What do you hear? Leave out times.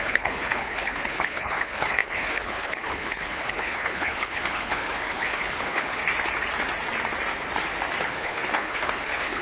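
A crowd applauding steadily, many hands clapping at once with no break.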